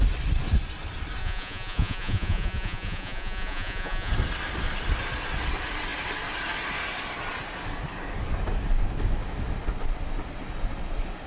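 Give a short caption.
Hunslet saddle tank steam locomotive hauling passenger coaches past, the wheels clicking over the rail joints as the coaches roll by.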